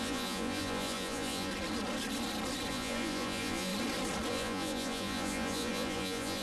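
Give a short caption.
A loud, steady drone with a fixed buzzing pitch, running without a break or a beat.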